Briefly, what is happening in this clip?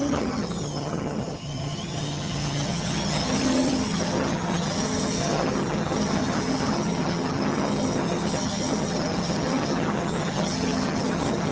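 Quadcopter's four Sunnysky 2212 1400Kv brushless motors spinning 8x4.5 propellers, a loud steady buzz heard from the onboard camera.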